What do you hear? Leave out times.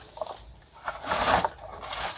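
Red berry picker being raked through bilberry bushes, bursts of rustling and scraping as berries are stripped from the twigs.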